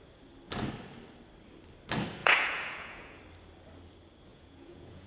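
Three sharp knocks: one about half a second in, then two close together about two seconds in, the second being the loudest and ringing briefly. A faint steady high whine sounds throughout.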